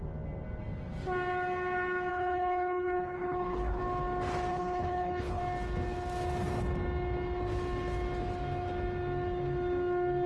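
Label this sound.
conch shell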